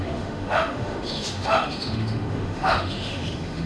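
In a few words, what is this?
dog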